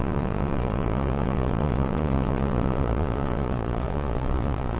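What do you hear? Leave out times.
Road and tyre rumble inside the cab of a 2008 Ford F-150 cruising at about 60 mph.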